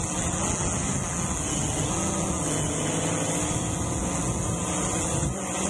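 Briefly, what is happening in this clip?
Quadcopter drone's electric motors and propellers running in flight, heard close up from the drone itself: a steady buzzing whine whose pitch drifts up and down a little as it manoeuvres.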